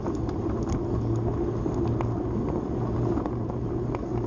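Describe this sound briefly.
Steady wind rush and road rumble picked up by a handlebar-mounted action camera on a moving ride, with a low hum.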